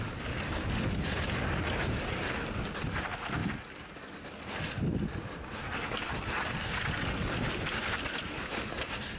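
A Raleigh Tekoa 29er hardtail mountain bike descending a dry dirt trail. Its tyres crunch over loose soil and stones, with a constant clatter of knocks and rattles from the unsuspended bike. Wind rushes on the microphone, and the noise eases briefly about four seconds in.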